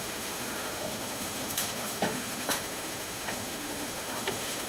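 Yogurt-based fish curry simmering in a kadai with a steady sizzle, stirred with a wooden spatula that knocks against the pan a few times, loudest about two seconds in.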